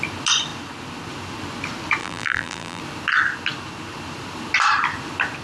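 Hard plastic clicks and knocks of a 3D-printed enclosure and its lid being handled and pressed together, about a dozen short sharp clicks at uneven intervals, the loudest run coming near the end.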